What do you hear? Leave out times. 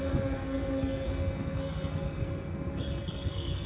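Road traffic with engines rumbling and vehicle horns honking again and again, several horns overlapping in short blasts.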